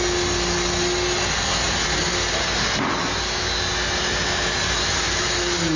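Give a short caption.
Boston Dynamics Handle robot's hydraulics and electric motors whirring: a steady whine over a hiss that shifts in pitch several times as it moves.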